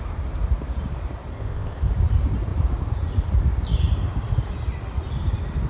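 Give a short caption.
Woodland birdsong.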